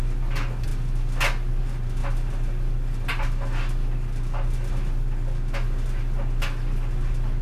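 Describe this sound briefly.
GE Spacemaker DSKS333E clothes dryer running with a steady low hum as its drum tumbles a load of jeans and towels.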